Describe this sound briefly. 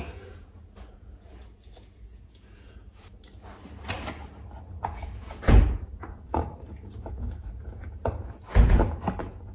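Hard plastic knocks and clicks as a molded inner fender is handled and pressed against an RC truck's chassis.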